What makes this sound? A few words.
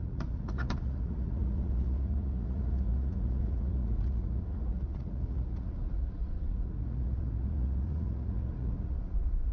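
car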